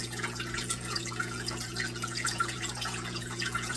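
Aquarium filter running: water trickling and dripping into the tank over a steady low hum.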